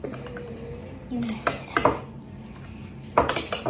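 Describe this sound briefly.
Utensil clinking and scraping against a bowl as slime is stirred: a few separate clinks.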